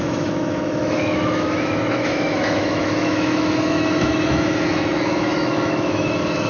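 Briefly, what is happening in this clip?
A steady mechanical hum.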